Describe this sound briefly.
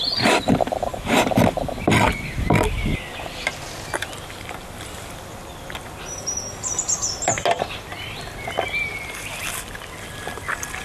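Large kitchen knife chopping lamb offal on a wooden cutting board.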